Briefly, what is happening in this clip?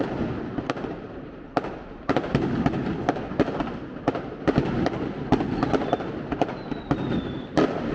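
Fireworks display: aerial shells bursting one after another at irregular intervals, each bang trailing into a rolling echo.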